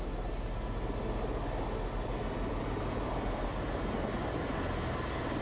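Helicopter turbine and rotor noise heard from inside the cockpit, a loud, steady rush, on the approach to land on a helipad.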